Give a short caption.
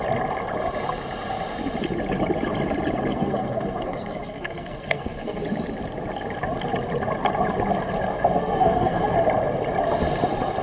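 Scuba diver breathing through a regulator underwater: three slow breaths, each a swelling rush of exhaled bubbles with a short hiss from the regulator.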